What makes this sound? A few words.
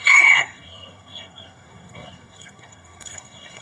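rooster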